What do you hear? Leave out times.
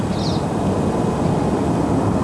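Outdoor ambience.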